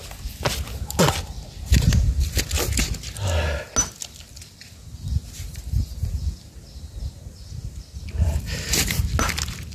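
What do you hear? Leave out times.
Hammer striking a stone boulder.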